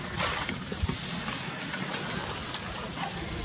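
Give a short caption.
Short, faint scratching and rustling in dry soil and leaf litter as a baby macaque forages with its hand, over a steady high hiss of outdoor ambience.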